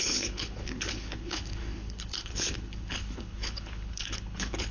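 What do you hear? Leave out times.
Close-miked crunchy chewing of vegetable kimchi.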